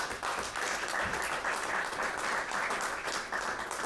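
Audience applauding: a dense patter of many hands clapping that starts suddenly and holds steady.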